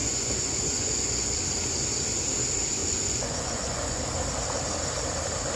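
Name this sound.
insects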